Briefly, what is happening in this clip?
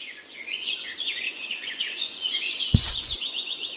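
Birds chirping and trilling, many short calls overlapping.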